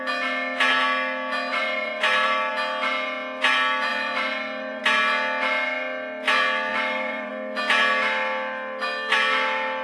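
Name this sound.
church bell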